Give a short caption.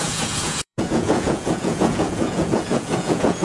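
Heritage-railway locomotive under way, heard from its cab: a steady running noise with a hiss.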